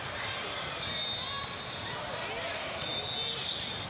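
Hubbub of many voices echoing through a large hall, with volleyballs repeatedly thudding off the floor on the courts.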